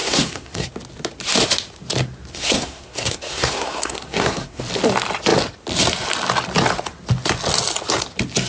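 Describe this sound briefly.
Thick blue slime in a glass dish, topped with paper labels, being pressed and kneaded by hand: crinkling paper and a quick run of sharp crackling pops and squishes from the slime.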